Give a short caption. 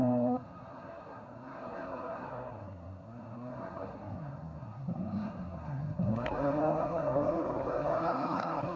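A BMW E36 M3 rally car's straight-six engine at high revs under full throttle, climbing in pitch and dropping at each gear change as it passes.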